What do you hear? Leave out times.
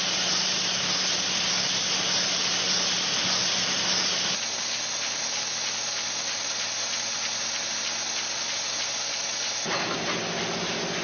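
Printing press running.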